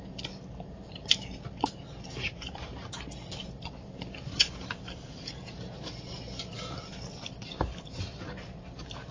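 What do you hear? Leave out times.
A person eating soup from a paper cup with a plastic spoon: chewing with many small scattered clicks and smacks, and a few short louder sounds.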